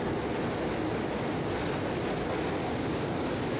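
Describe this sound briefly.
Long train of empty sugarcane wagons on a narrow-gauge sugar-mill railway rolling past close by, a steady, loud run of wheels on the track.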